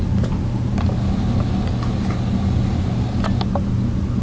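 A steady low hum, with a few light clicks and scuffles from kittens playing on carpet, including three quick ones a little past halfway.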